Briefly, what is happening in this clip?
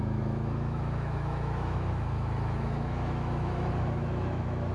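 Can-Am Outlander 1000 XT-P ATV's V-twin engine running steadily as the quad is ridden along a dirt trail, its pitch shifting a little with the throttle.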